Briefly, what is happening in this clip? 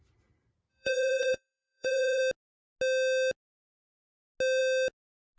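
First Alert Wireless Series smoke and carbon monoxide alarm sounding its fire alarm.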